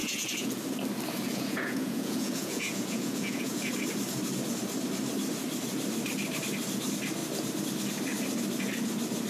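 Felt-tip marker colouring on paper: faint short strokes, on and off.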